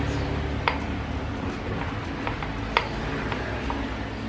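Screwdriver tightening the mounting screws of a power amplifier's final transistors: a scattering of sharp small metallic clicks and ticks, the loudest about three seconds in, over a steady low background hum.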